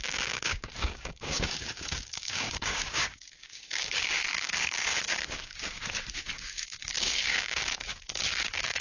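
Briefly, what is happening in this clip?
Velcro circles being pulled apart from hook-and-loop fabric close to the microphone.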